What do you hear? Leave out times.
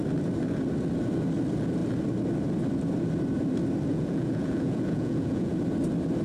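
Cabin noise inside a Boeing 737 jet airliner climbing after takeoff: the steady low rumble of the jet engines and air rushing past the fuselage.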